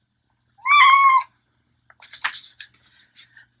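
A house cat meows once, a single short call about a second in. Faint rustling and clicking follow later on.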